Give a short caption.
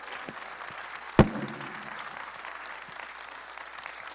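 Congregation applauding steadily.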